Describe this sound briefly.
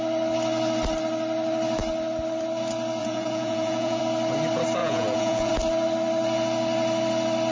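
Old Soviet DC electric motor running with a steady, high-pitched hum, one strong tone over a few lower ones. A few sharp clicks come through it as a wire lead is touched against its terminals.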